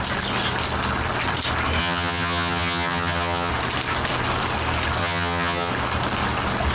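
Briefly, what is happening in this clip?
Pork-bone and aged-kimchi stew bubbling at a boil in a wide pot on a portable gas burner: a steady crackling, watery hiss, with a few sharper clicks now and then.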